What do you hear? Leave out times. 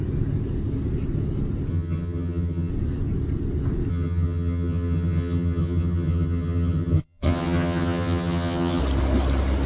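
Motorboat engines running past, with water and wind noise, in clips broken by abrupt cuts.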